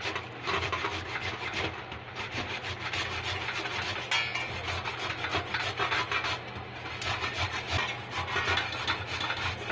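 Peeled cassava root grated by hand on a perforated metal grater over a stainless steel bowl: a steady, continuous run of quick scraping strokes.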